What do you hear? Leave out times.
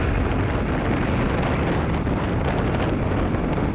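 Husqvarna Norden 901's parallel-twin engine running steadily under way on a dirt track, with wind buffeting the microphone.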